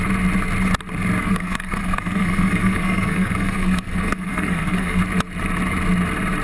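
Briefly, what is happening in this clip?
KTM dirt bike's engine running steadily under way on a rough dirt track, heard close up from the rider's camera. The pitch holds fairly even, with occasional knocks and a few brief dips in the engine note.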